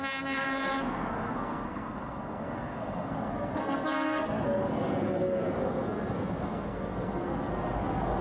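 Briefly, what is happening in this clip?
Lorries and cars driving past on a main road, the traffic noise swelling and fading as they pass.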